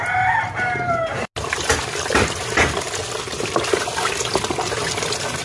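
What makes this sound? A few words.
running water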